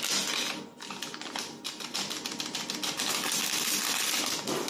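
Small paper sachet of vanillin being torn open and crinkled by hand: a quiet run of crackly paper ticks, thickest in the second half.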